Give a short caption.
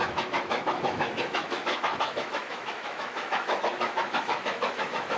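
Denver & Rio Grande Western 463, a narrow-gauge 2-8-2 steam locomotive, working a freight train, with the hiss and rush of steam and the clatter of the cars on the rails.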